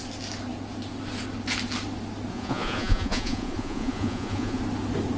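A few sharp knocks and one heavy thump about three seconds in, over a steady low hum.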